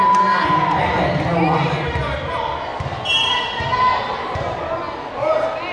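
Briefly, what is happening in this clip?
Indoor volleyball rally in a reverberant gym: the ball being struck and hitting the hardwood floor, with players and spectators calling out and shouting throughout.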